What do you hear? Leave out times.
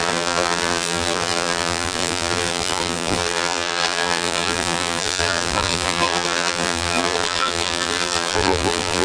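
Small kindling fire crackling as the flame catches, with frequent sharp clicks and knocks of thin split wooden sticks being laid against each other over it, and short swells of rustling.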